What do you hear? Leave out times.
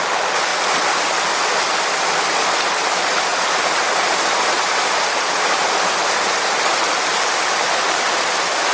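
Shallow rocky stream running over stones: a steady rush of water that does not change.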